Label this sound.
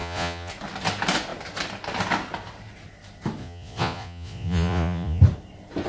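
plastic bag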